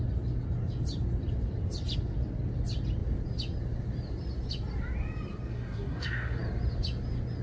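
Eurasian tree sparrows chirping: short, sharp chirps about once or twice a second, with a brief patch of softer twittering around four and a half to six and a half seconds in, over a low steady hum.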